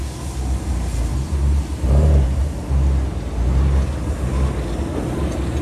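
A JCB Fastrac tractor's diesel engine runs loud as the tractor drives slowly up close, with a pulsing low note that swells and eases.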